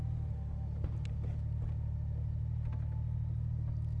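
2015 Honda Gold Wing GL1800's flat-six engine running steadily at cruising speed, a low even hum. A couple of short sharp clicks come about a second in and near the end.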